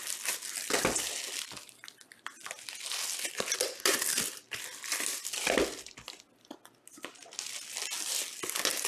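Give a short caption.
Plastic wrapping on sealed trading-card boxes crinkling and tearing in irregular bursts as it is ripped open and handled.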